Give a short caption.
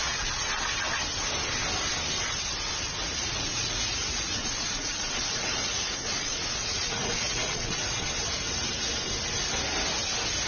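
High-pressure washer wand spraying a water jet onto a truck's diesel engine and exhaust pipework: a steady, high hiss.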